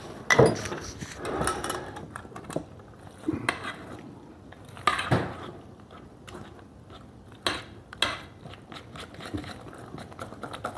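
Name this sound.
whisk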